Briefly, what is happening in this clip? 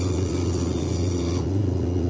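Electric shoe finishing machine running with a steady hum while a leather sole is held against its cutter.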